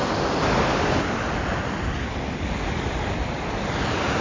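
Ocean surf breaking on a sandy beach, swelling as a wave breaks about a second in, with wind buffeting the microphone.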